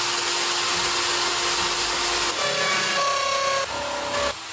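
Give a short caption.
Corded electric drill in a drill stand switches on and runs steadily while its bit is fed into a stainless steel bolt clamped in a vise.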